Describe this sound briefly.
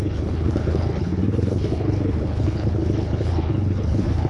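450cc single-cylinder four-stroke race ATV engine running hard through trail riding, its revs rising and falling with throttle and gear changes.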